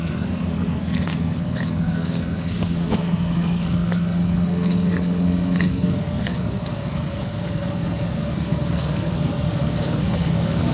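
Outdoor ambience: a steady high-pitched insect drone over a low, steady hum like a distant engine or traffic. A few sharp clicks in the first half.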